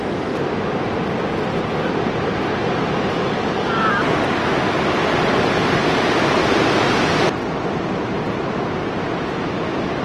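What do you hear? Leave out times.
Ocean surf.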